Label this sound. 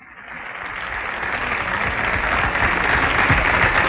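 applause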